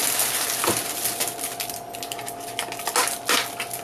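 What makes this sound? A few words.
plastic bag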